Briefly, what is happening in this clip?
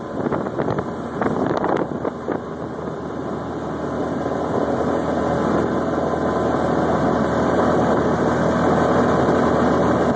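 Small engine of a three-wheeled open scooter-car running on the road, with wind buffeting the microphone.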